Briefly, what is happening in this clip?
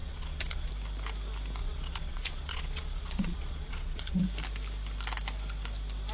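Steady high drone of forest insects.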